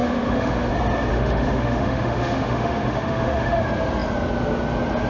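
Air-conditioning equipment running: a steady low hum with a thin whine that wavers slightly in pitch.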